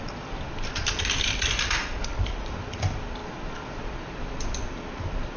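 Computer keyboard being typed on: a quick run of key clicks about half a second in, then a few scattered single clicks.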